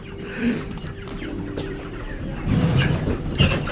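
Chickens clucking in their cages, louder in the last second or so.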